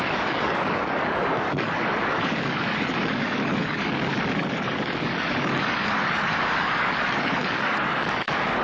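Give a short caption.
Continuous battle noise of explosions and gunfire: a loud, steady wash of noise with occasional sharper cracks.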